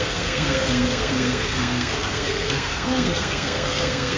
Hotest day in Paris so far in 2022 fountain, people chatting on benches in this green square, Rue Clotaire, Paris, France - Morning atmosphere on the hotest day so far in 2022
Morning atmosphere on what was forecast to be the hotest day in Paris so far in 2022. Extreme temperatures reaching 40C much earlier than usual. A small green square with fountain and people resting or chatting on bendhes. Pigeons call and cars pass.
18 June, ~10:00